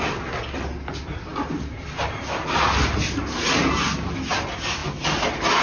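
Scuffing footsteps and rubbing scrapes on a bare, grit-covered concrete floor, in short, uneven strokes.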